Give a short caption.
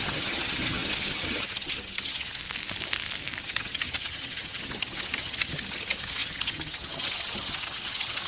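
Onglet (hanger) steak sizzling on a hot ridged cast-iron grill pan: a steady frying hiss full of fine crackles as the meat sears.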